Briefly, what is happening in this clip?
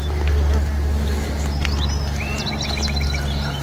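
Mason bees buzzing, a steady low hum, with birds chirping in the background.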